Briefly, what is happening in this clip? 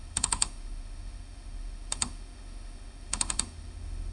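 Computer keyboard typing.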